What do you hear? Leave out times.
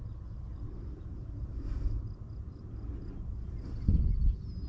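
Wind on the microphone: a low, uneven rumble with several louder gusts.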